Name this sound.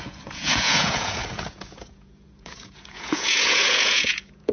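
chicken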